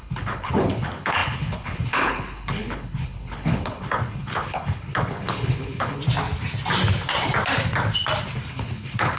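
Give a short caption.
Table tennis balls clicking irregularly off bats, tables and the floor in a large hall, with a few short high squeaks now and then.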